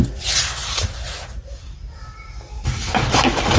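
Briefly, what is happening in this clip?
Rustling and scraping of packaging being handled, in two short spells.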